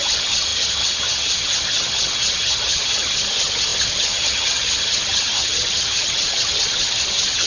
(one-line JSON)
{"title": "126縣道, Touwu Township - stream and Cicadas", "date": "2017-09-15 11:08:00", "description": "stream, Cicadas call, Birds sound, Binaural recordings, Sony PCM D100+ Soundman OKM II", "latitude": "24.58", "longitude": "120.93", "altitude": "167", "timezone": "Asia/Taipei"}